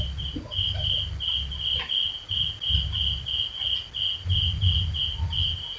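A high chirp repeating evenly about three times a second, over a low, uneven rumble that swells and fades.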